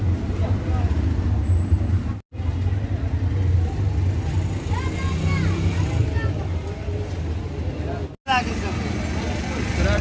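Busy street ambience: a steady low rumble of road traffic with voices in the background. It drops out briefly three times: at the very start, about two seconds in, and near the end.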